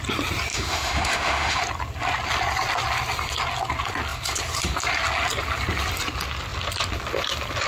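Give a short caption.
Close-up chewing and biting of a Taco Bell Crunchwrap Supreme, its crisp tostada shell crunching between the teeth in scattered sharp crunches.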